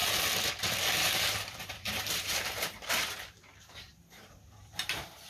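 Clear plastic bag crinkling as a monopod is slid out of it, then a few light taps and clicks as the monopod is handled.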